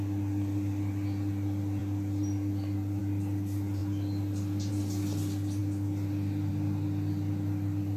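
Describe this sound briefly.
A steady low hum, even in level.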